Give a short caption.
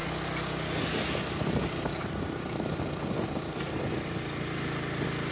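A small motor vehicle's engine running steadily while travelling along a road.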